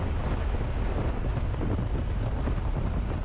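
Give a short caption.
Cabin noise of an Audi S5 coupe with a six-speed manual at track speed: a steady, loud rumble of engine, tyres and wind, with wind buffeting the microphone.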